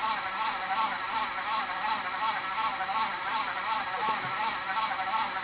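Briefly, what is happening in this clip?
Multichannel peristaltic flow-dividing pump running slowly, at about 54 RPM, while it pumps a thick clay-wax emulsion: a steady machine whine that pulses evenly.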